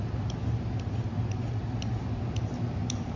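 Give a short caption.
Small steel scissors snipping irregularly, a faint click with each cut, as flesh is trimmed from around the eyelid of a deer cape. A steady low hum runs underneath.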